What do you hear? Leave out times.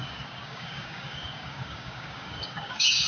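Volvo three-axle double-decker bus pulling slowly away from its stand, its diesel engine running low and steady.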